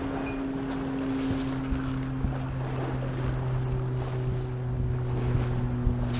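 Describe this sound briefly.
Wind buffeting the camera microphone by the sea, with scattered knocks of handling.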